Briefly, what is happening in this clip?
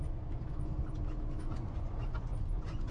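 Semi-truck cab noise while driving: a steady, deep rumble of the diesel engine and tyres on the road, with a few sharp clicks or rattles from the cab.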